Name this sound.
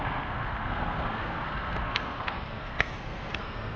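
bicycle ride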